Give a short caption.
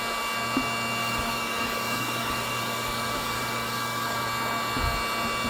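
Electric heat gun switched on.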